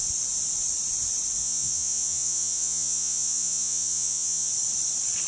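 Irrigation sprinkler spray heads hissing steadily as they mist water over a garden bed.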